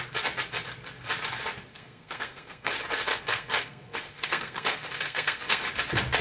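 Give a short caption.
Rapid clicking and clacking of a magnetic 5x5 speedcube (Cubicle Angstrom Wushuang M) as its layers are turned at speed during a solve, with brief pauses between bursts of turning.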